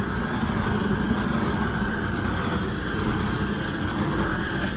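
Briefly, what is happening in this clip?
A propane weed-burner torch running with a loud, steady roar while charring wooden boards.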